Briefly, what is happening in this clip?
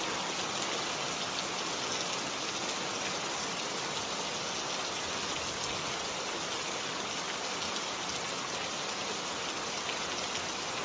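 Steady, even hiss like falling rain, unchanged throughout, laid as a sound bed under the video rather than coming from the gloves.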